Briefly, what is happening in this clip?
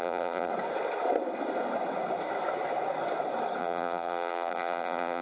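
Steady underwater hiss and crackle from dense streams of rising bubbles along a steel ship's hull.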